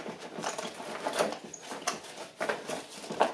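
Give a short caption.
A thick fabric crampon bag rustling as it is handled and closed, with the steel crampons inside shifting and clinking in irregular scuffs and clicks.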